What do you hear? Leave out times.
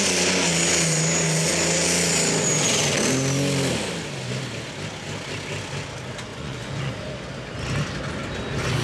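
Tractor-pulling tractor engines running hard under load. First a red pulling tractor's engine surges up and down in pitch. After a cut, a John Deere tractor's engine is held at high revs.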